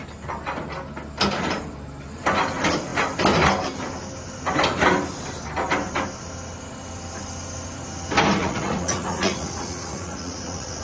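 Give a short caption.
Caterpillar 320D hydraulic excavator working, its diesel engine running under repeated metallic clanks and knocks from the steel tracks and boom as it moves.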